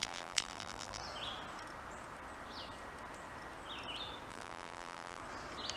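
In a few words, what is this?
birds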